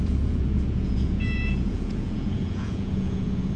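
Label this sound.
bus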